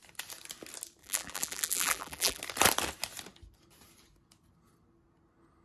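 A baseball card pack's wrapper crinkling and tearing as it is pulled open and off the cards, a dense run of rustles that stops about three and a half seconds in.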